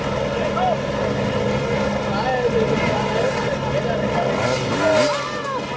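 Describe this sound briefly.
Several hard-enduro dirt bike engines running at once, holding steady revs as the bikes are pushed and hauled up a steep slope.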